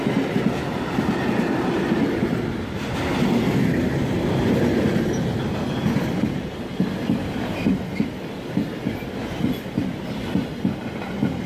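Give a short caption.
Freight train of car-carrier and hopper wagons rolling past close by: a steady loud rumble with repeated clickety-clack as the wheelsets cross rail joints.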